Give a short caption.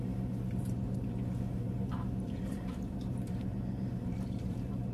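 Steady low electrical hum, with faint soft squishes and small clicks as a cut lemon half is handled over the counter.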